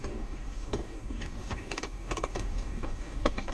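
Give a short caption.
Jeep Wrangler engine pulling at low speed over a rough dirt trail, its note wavering with the throttle. Frequent knocks and rattles come from the body and suspension as it crawls over ruts and rocks.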